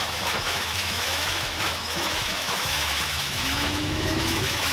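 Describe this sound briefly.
Honda CBR600 motorcycle engine running hard to drive a giant homemade blender's two-foot blades, which smash a motorcycle crash helmet. A steady engine note sits under a continuous crunching clatter of shattering plastic, with the pitch rising briefly a few times.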